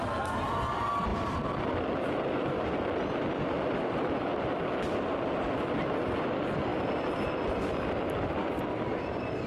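Distant fireworks display, with many bursts and crackles merging into one continuous rumble that eases slightly near the end.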